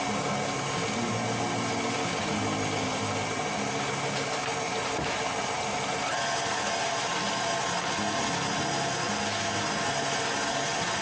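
KitchenAid Classic tilt-head stand mixer running steadily, its flat beater creaming butter, sugar and eggs in the steel bowl. There is a single click about five seconds in, and a second later the motor gets louder.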